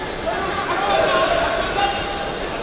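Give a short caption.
Several voices calling out over a steady background of crowd noise.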